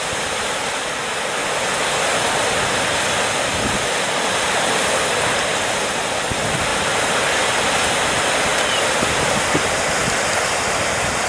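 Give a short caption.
Power-station cooling-water outfall.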